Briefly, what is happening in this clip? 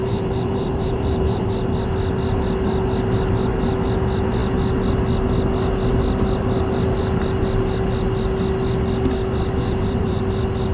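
Crickets chirping in a steady night chorus, a fast even pulsing trill that carries on throughout, over a steady low hum.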